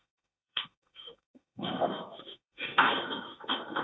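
A chalkboard duster rubbed across a chalkboard, wiping off chalk writing in irregular scraping strokes that begin about two seconds in, after a couple of light taps.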